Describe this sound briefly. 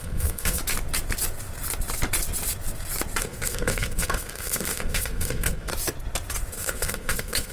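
A deck of oracle cards being shuffled by hand over a table, overhand: cards flicking and slapping against one another.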